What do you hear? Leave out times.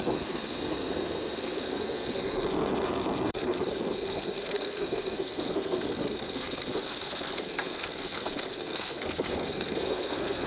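Hurricane wind and driving rain buffeting a trail camera's microphone: a loud, continuous rushing noise that surges and eases with the gusts. A steady high-pitched whine runs underneath.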